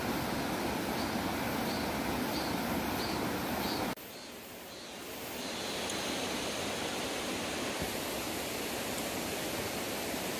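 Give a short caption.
Mountain stream flowing over rocks: a steady rush of water.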